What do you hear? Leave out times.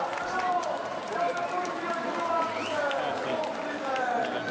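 Several people talking over the steady hubbub of a crowd, with high-pitched voices close to the microphone.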